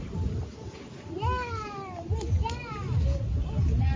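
Two drawn-out, high-pitched vocal calls, each rising and then falling, the first about a second in and the second shorter, over a steady low rumble.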